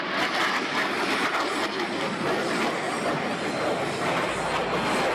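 Blue Angels F/A-18 jets making a low pass, their engines loud and steady throughout.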